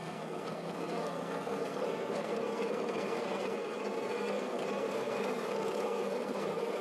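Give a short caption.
PP string wound filter cartridge machine running, winding polypropylene yarn onto a filter cartridge.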